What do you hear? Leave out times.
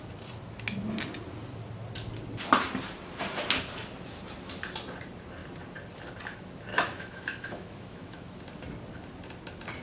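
Socket ratchet wrench clicking as a bolt is turned.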